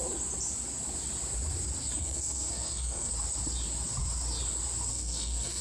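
Insects droning outdoors: a steady, high-pitched buzz that goes on without a break, over a low, steady rumble.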